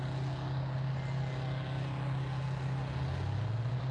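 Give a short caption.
Steady engine noise with a strong low hum.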